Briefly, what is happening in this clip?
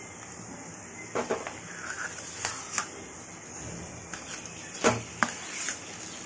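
Mashed boiled potato being scraped from a steel bowl into a stainless-steel kadhai, with a handful of light clinks and knocks of the spatula against the metal.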